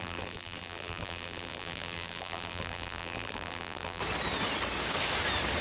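Ocean surf: a steady wash and low rumble of waves breaking on a shore, with faint short seagull calls now and then.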